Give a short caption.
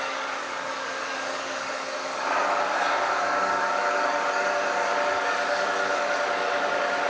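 South Bend Model 2VH vertical milling machine running under power, a steady whine made up of several tones.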